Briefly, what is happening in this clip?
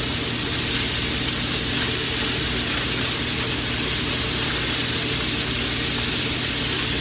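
Raw ground beef sizzling as it hits hot olive oil in a frying pan.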